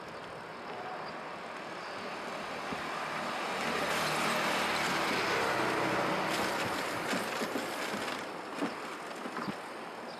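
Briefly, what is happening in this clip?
Street traffic.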